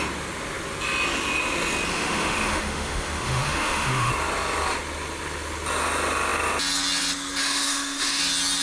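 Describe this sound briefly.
Small electric motor-driven grinding wheel shaping the edge of a wooden knife handle, a continuous gritty grinding over the motor's hum.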